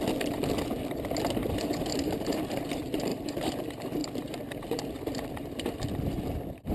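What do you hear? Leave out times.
Wind buffeting a mountain bike's handlebar-mounted camera microphone, mixed with the bike's tyres and frame rattling over a dirt and gravel track.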